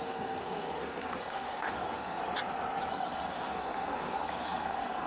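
Crickets chirring steadily at two high pitches over a steady background hum, with a few light clicks, the sharpest about two seconds in.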